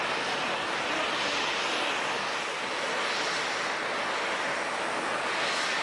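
Jet airliner engines giving a steady, loud rushing noise, with a hiss that sweeps up and down in pitch a few times.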